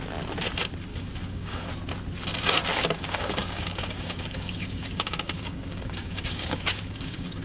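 A steady low hum with scattered scrapes and clicks over it. There is a denser patch of scraping about two and a half seconds in and a quick run of clicks a little before six seconds.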